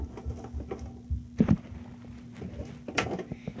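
A few sharp knocks and clicks from objects being handled, the loudest a quick pair about one and a half seconds in, over a faint steady low hum.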